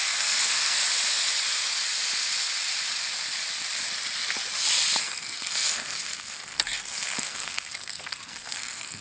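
Water poured into a hot karahi of fried potatoes and cauliflower hisses and sizzles loudly as it hits the pan, then slowly settles into a quieter simmering hiss. A few light clicks of a spoon stirring come in the second half.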